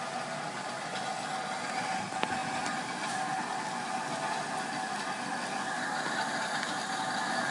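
Steam ploughing engine coming slowly along a road with a car just ahead of it: a steady mechanical running sound that grows slowly louder as they approach. A single sharp click comes about two seconds in.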